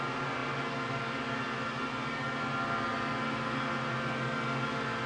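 Hovering quadcopter drones, each carrying a single accordion reed kept sounding by a fan. The propeller hum blends with the sustained reed tones, which together form a steady chord built on fifths.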